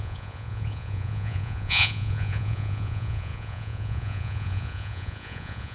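A cockatoo gives one short screech about one and a half seconds in, with a few faint high chirps around it. A steady low rumble runs underneath and fades out near the end.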